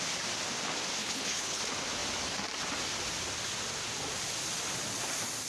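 Loud, steady rushing noise of heavy rain and a landslide's flowing mud and water.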